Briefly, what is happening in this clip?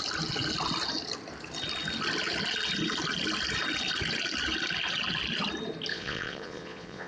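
Thin stream of water from a water ionizer's outlet falling and splashing into a plastic funnel.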